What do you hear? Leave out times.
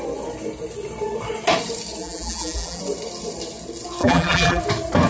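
Cookware clatter: a spoon knocking and scraping against a pot of cheesy noodles, and pans knocking on the stove grates.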